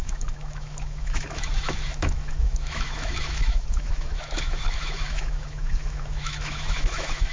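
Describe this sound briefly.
Steady low rumble and hum of a small boat at sea.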